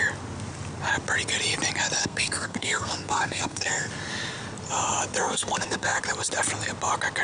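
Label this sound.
whispering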